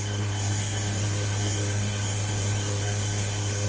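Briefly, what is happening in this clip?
Steady drone of a KC-130J's turboprop engines and propellers heard inside the aircraft, with a strong low hum.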